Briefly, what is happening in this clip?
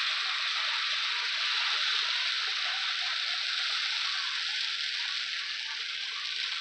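Pancakes frying on a hot nonstick griddle, a steady high sizzle.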